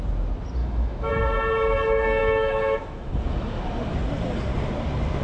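A vehicle horn gives one steady honk of almost two seconds, starting about half a second in. Low street traffic rumbles underneath.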